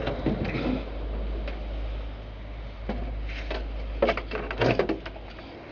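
Scattered knocks and clunks of scrap metal being handled in a pickup truck's bed, a few separate thumps over a low steady rumble that stops near the end.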